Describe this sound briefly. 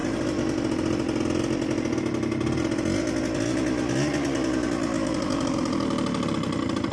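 Honda Dio 50 cc two-stroke scooter engine starting and running, revved up and down a few times. It will not settle to a proper idle: the idle is either too high or too low, a fault the mechanic cannot cure.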